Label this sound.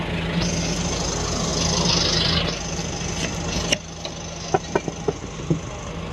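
car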